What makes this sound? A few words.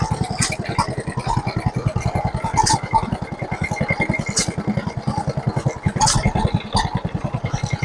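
stationary engine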